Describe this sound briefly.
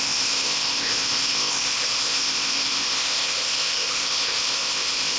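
A handheld power tool runs with a steady high whir as it polishes a copper hot-pot lid.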